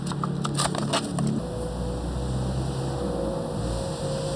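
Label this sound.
crackling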